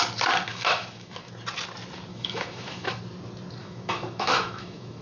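Plastic blister pack and card of a Hot Wheels premium die-cast being handled and opened. A cluster of sharp crackles and clicks comes in the first second and another near the end, with quieter rustling between.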